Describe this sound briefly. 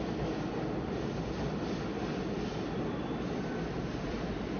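R68/R68A subway train standing at an underground platform: a steady, loud rumble of the train and station with no distinct events.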